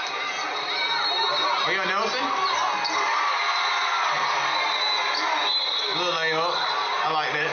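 Basketball game sound in a gymnasium: a ball bouncing and sneakers squeaking on the hardwood court, with voices from players and the crowd.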